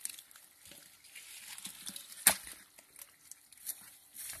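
Bare hands digging and squelching in wet mud, with small scattered clicks and one sharp knock about two seconds in.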